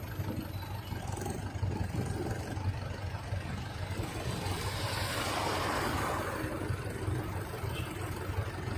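Road traffic with a steady low engine rumble. A car passes close about five and a half seconds in, its engine and tyre noise swelling and then fading.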